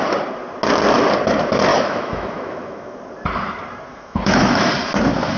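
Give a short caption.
Fireworks display: shells bursting in quick, irregular succession, dozens of sharp bangs, each trailing off in an echo.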